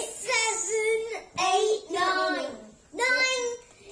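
A child singing three short phrases with held notes.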